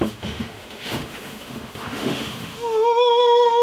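A man sings one long held note, loud and steady, starting about three seconds in, as a joking show of his singing voice. Before it, faint knocks and rustles of a cardboard box being handled.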